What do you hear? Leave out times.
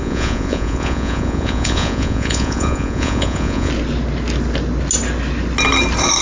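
A person eating in a pause between sentences: faint chewing over a low steady hum.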